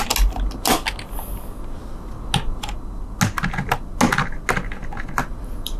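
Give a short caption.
Computer keyboard being typed on.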